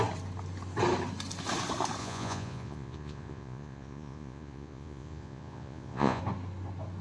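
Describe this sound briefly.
Komatsu hydraulic excavator's diesel engine running steadily under load. Over it come a scattering of sharp cracks and knocks as the bucket digs into the earth bank and tears out a tree with its roots.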